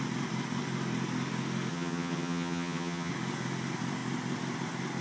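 1990 Ford Aerostar van's V6 engine idling steadily, a low even hum.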